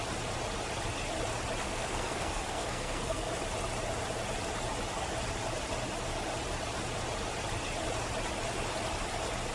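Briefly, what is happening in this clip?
Water pouring in thin streams down a steep rock face and splashing onto stone: a steady, unchanging rush.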